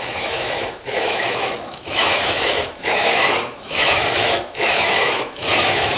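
Flat back of a steel wood chisel rubbed back and forth on dry, coarse 100-grit sandpaper glued to a board, to flatten the back. It makes a scraping stroke about once a second, with a short break at each change of direction.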